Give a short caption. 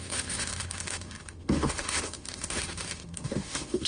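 Pokémon card booster pack's foil wrapper crinkling and tearing as it is handled and opened. The crackling is irregular.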